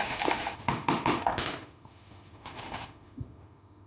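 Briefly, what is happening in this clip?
A plastic spatula stirring a dry, seedy canary rearing-food mix in a plastic tub.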